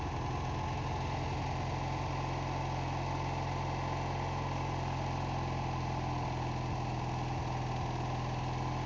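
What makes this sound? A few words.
lawn tractor engine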